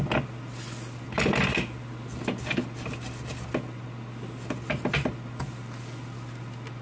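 Small metal repair tools being handled and set down on a workbench: a few light clicks and clatters, the loudest cluster about a second in, over a steady low hum.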